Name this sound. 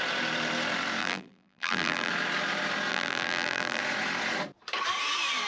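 cordless drill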